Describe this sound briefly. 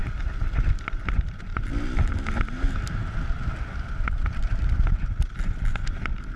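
KTM 300 EXC two-stroke enduro motorcycle engine revving up and down over and over as the bike is ridden hard on a rough trail, with heavy wind and bump noise on the bike-mounted camera.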